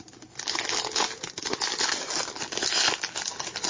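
Foil wrapper of a Pokémon TCG Steam Siege booster pack crinkling and tearing as it is pulled open by hand, a dense run of irregular crackles.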